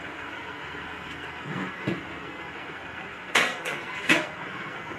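Steel knife stirring spiced powder in a plastic plate, scraping and tapping against it: a couple of soft knocks, then two sharp clicks under a second apart, over steady background noise.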